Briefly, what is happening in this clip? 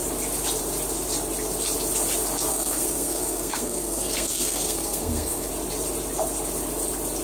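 Shower running: a steady hiss of water spraying down.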